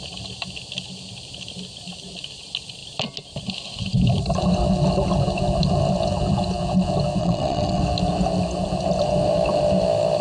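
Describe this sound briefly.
Underwater sound.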